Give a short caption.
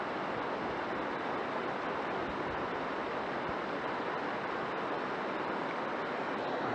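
Mountain stream rushing over rocks and small cascades.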